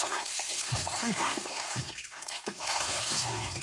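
Water splashing in the shallows, with men's voices talking over it.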